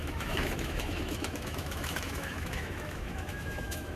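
Domestic flying pigeons at a rooftop loft: a few sharp wing claps and flutters as birds take off, over a steady outdoor background.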